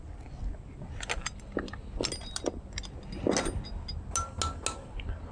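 Steel climbing hardware clinking: the socket wrench, carabiner and stainless bolt hanger knocking together. About a dozen irregular sharp clinks start about a second in, some with a brief metallic ring.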